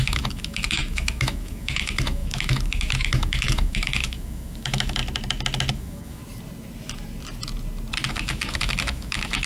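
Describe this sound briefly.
Typing on a Kiko's Lab KL-90 mechanical keyboard built from the FR4-plate kit, with Mint Holy Panda tactile switches, C3 V2 stabilizers lubed with 205g0 and KAT Milkshake keycaps.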